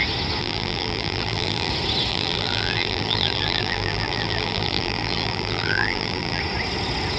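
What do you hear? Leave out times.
Outdoor night-style animal chorus: a steady high-pitched insect drone.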